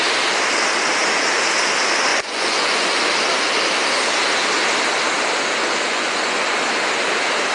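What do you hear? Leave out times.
Niagara Falls.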